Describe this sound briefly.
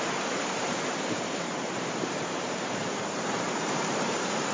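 Ocean surf breaking and washing up a sandy beach.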